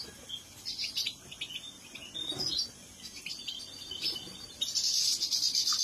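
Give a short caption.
Caged European goldfinches singing.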